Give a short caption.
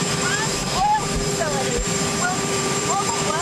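Steady drone and whine of aircraft turbine engines running, holding several unchanging tones.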